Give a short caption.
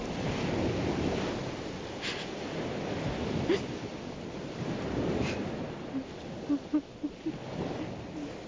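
Sea surf breaking and surging with wind. Over it a woman is crying, with short sobbing cries several times over.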